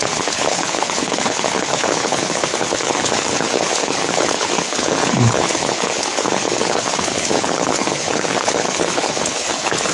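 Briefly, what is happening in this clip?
Light rain falling steadily on wet paving and puddles, a dense patter of small drop hits.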